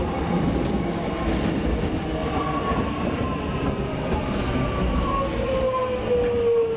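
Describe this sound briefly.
X'Trapolis electric multiple unit running in over the points and slowing to a stop.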